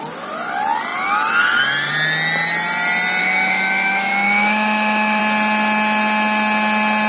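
Surpass Rocket 4092 1650KV four-pole brushless motor spinning up unloaded on a motor analyzer during a KV test. A whine rises in pitch for about five seconds, then holds steady at around 12,000 rpm. It runs very quiet and very smooth.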